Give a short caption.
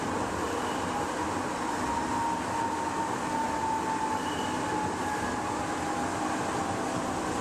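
Siemens S200 light rail car running through a tunnel, heard from inside the car: a steady rumble of wheels on rail with a whine that slowly falls in pitch.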